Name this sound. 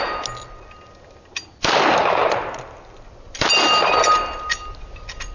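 pistol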